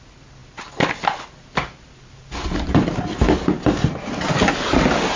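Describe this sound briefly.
Cardboard packaging being handled and rummaged through in a large cardboard box. A few light knocks come first.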